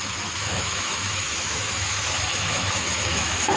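Leafy greens (saag) tipped into hot oil in a kadhai, sizzling with a steady hiss.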